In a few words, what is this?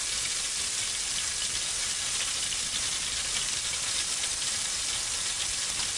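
deep frying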